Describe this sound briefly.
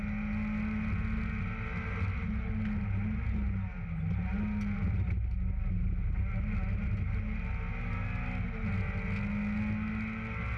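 Citroën Saxo VTS rally car's four-cylinder engine heard from inside the cabin, revving hard and changing pitch as it works up and down through the gears.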